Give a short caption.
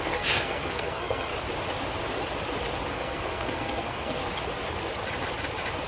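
Steady rain falling, an even hiss.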